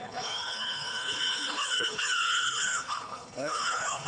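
A man's high-pitched wailing voice: one long held note, then cries that bend up and down in pitch.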